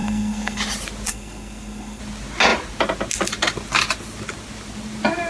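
Near-quiet room with a low steady hum, broken by faint scattered clicks and taps, several in a quick cluster midway. A brief pitched sound comes near the end.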